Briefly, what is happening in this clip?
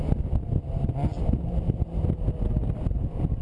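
Mazda MX-5's four-cylinder engine running under load at track speed with the roof down, the engine mixed with wind rushing over the open cockpit.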